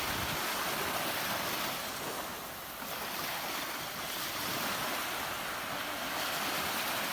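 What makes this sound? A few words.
ocean waves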